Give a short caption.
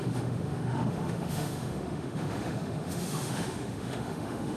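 A container freight train's loaded flat wagons rolling past with a steady rumble, their wheels clicking irregularly over the rail joints.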